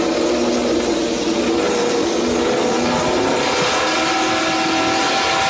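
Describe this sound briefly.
Suzuki MotoGP race bike being started with a starter roller at the rear wheel: a rising spin-up.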